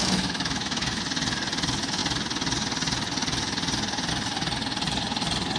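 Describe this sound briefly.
Diesel engine of an ACE 14XW pick-and-carry hydra crane running with a clattering beat as the crane drives with a diesel generator set hanging from its boom.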